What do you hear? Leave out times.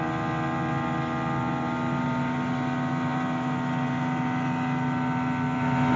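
New Holland wheat combine harvester running steadily.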